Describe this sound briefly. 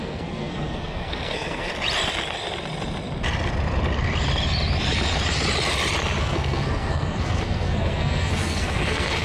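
Electric LC Racing rally RC car driving and sliding on loose dirt, with tyre and gravel noise and heavy rumble on the camera microphone.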